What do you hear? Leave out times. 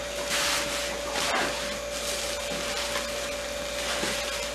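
Bubble wrap and plastic packaging rustling and crinkling as it is handled, in short irregular bursts.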